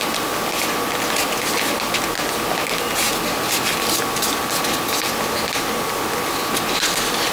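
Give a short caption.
Stiff coloured paper being folded and tucked by hand: irregular crinkles, rustles and sharp little clicks as the folds are pressed and slid into place, over a faint steady whine.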